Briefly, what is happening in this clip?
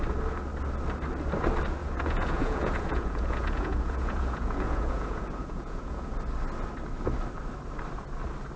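Suzuki Jimny JB74 with its 1.5-litre four-cylinder petrol engine driving on a gravel track, heard from inside the cabin: a steady low engine drone with tyres crunching and rattling over the gravel.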